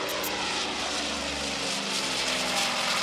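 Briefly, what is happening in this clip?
Douglas DC-6 airliner's four Pratt & Whitney R-2800 radial piston engines and propellers droning in a low flypast. The drone fades a little.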